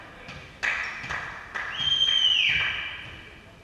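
A volleyball being struck twice during a rally in a reverberant gym hall, sharp hits about a second apart, followed by a high, steady squeal of nearly a second.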